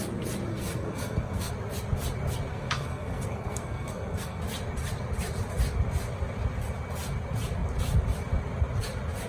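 Flat paintbrush swept across a cloth mat, its bristles pushing loose flakes of debris, in rapid, regular strokes.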